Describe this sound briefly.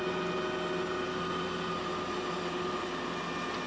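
The Ford C-Series garbage truck's engine runs steadily at raised revs, driving the Leach Sanicruiser rear-loader's hydraulics, while a steel dumpster is held tipped over the hopper.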